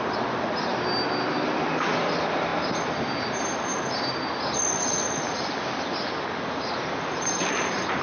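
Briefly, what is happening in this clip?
Vintage electric tram creeping along rails inside a depot shed, its wheels giving a high thin squeal on and off.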